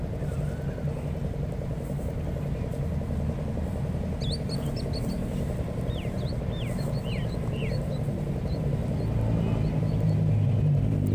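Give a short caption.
Outdoor ambience.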